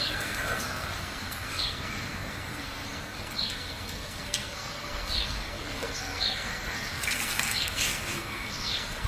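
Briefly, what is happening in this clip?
Domestic pigeons flapping their wings as they bathe in a shallow pan of water.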